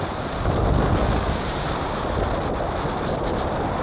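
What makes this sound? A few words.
wind noise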